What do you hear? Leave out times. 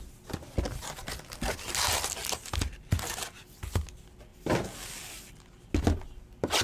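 Cellophane shrink wrap crinkling and tearing as it is stripped off sealed trading-card boxes, in irregular bursts, with occasional sharp knocks of the card boxes being handled on the table.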